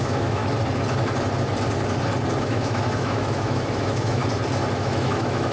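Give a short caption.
Hot oil sizzling steadily as rounds of sweet semolina-and-flour dough deep-fry in a pan, over a steady low hum.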